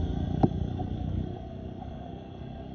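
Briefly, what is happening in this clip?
Steady rush of floodwater draining down a storm drain in a whirlpool, with rain falling on the flooded road.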